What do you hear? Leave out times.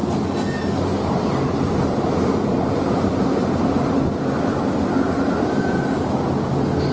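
Freight train rolling past, its car wheels squealing: several high, steady squeal tones that come and go and shift pitch over the steady rumble of the train.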